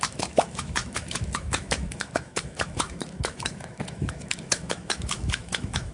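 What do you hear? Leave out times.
Mayonnaise being slapped by hand.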